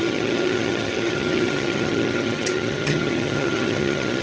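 Steady low mechanical hum with hiss, and two light clicks a little after halfway.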